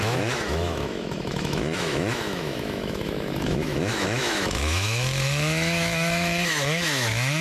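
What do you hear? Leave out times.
Gas chainsaw cutting into a thick tree trunk at full throttle, its engine pitch wavering and dipping as the chain bites into the wood.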